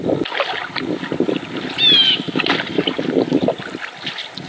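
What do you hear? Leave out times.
Canoe paddling: irregular paddle strokes and splashes with dripping water, the sound changing abruptly a couple of times.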